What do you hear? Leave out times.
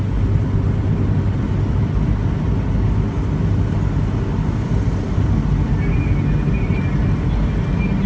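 Steady engine and road noise of a BMW Z3 driving along, heard from the car.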